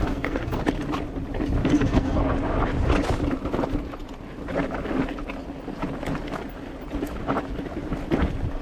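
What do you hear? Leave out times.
Commencal Meta TR 29 mountain bike riding down a rough, rocky dirt trail: steady tyre and trail noise with frequent sharp knocks and rattles as the bike goes over stones and bumps, under a steady low hum.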